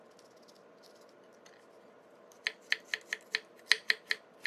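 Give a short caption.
Chef's knife slicing onion and red bell pepper on a wooden butcher-block cutting board: runs of quick, sharp knife taps on the board.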